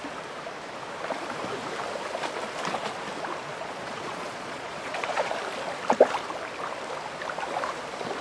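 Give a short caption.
Shallow creek water running over stones in a steady rush, with a few brief louder splashes scattered through.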